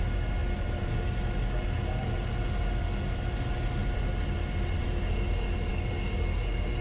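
Manual metal lathe running steadily while cutting a thin-walled aluminum tube, a constant machine hum with a few steady tones over the cutting noise. The tube is wrapped in rubber strip to damp chatter, and no chatter is heard.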